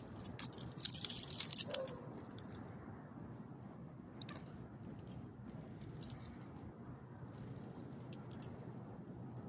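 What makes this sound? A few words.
metal jingle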